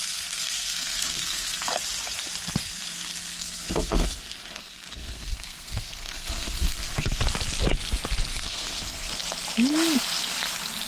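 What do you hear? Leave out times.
Steak searing in butter in a cast-iron skillet, a steady sizzle and spatter.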